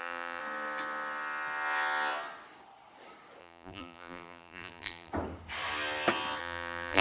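A steady electric buzz with many even overtones runs for about two and a half seconds, stops, and comes back about five seconds in. Light metallic clicks from pliers working a cotter pin into a wheel-hub castle nut sound between and over it.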